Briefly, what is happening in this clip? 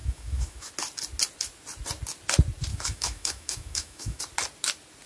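Chukar partridge pecking seeds off a woven mat.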